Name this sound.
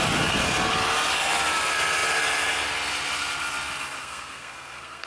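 snowmobile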